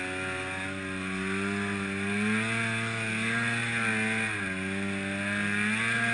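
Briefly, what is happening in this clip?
Arctic Cat 700 snowmobile's two-stroke engine running hard through deep powder. Its pitch sags and climbs back several times as the throttle eases and opens again.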